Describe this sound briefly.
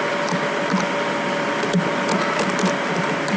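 Computer keyboard typing: irregular single keystroke clicks.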